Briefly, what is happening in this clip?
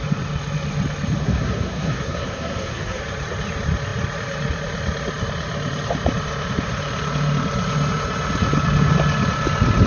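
Diesel engine of a tracked Kubota combine harvester running steadily.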